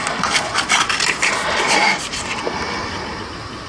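Small craft scissors snipping through folded double-sided scrapbook paper, cutting two layers at once. A run of quick, short snips comes in the first second and a half, then quieter paper handling.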